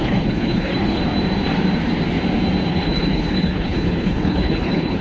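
Steady low rumble of a passenger ship's engines and machinery heard on board, with a faint steady high whine above it.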